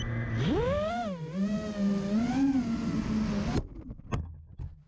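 5-inch FPV racing quadcopter's brushless motors and propellers humming at idle, then whining sharply higher about a second in as the throttle comes up for takeoff, the pitch swinging up and down with the throttle. The sound cuts off suddenly a little past halfway, leaving only a few faint clicks.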